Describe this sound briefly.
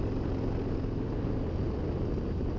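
1996 Harley-Davidson Sportster XL 1200 Custom's air-cooled V-twin engine running steadily at road speed.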